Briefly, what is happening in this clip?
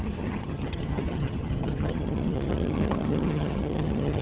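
Orbea Laufey mountain bike riding fast down dry dirt singletrack: a steady rolling noise from the tyres on the trail, broken by frequent sharp knocks and rattles as the bike goes over bumps and stones.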